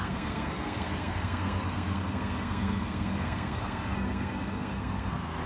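Road traffic at a street intersection: the steady low hum of car engines as vehicles drive past.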